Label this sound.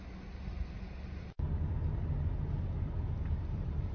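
car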